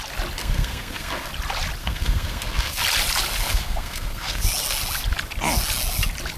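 Wind buffeting the microphone over the sound of sea water washing along an outrigger fishing boat, with a brief dropout about a third of half a second in.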